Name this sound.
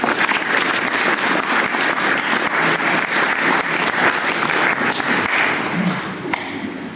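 applause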